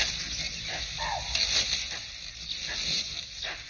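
Dry bamboo and undergrowth crackling and snapping as an elephant pushes through the thicket. One short call sounds about a second in.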